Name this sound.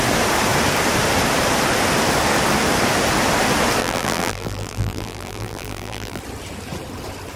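rain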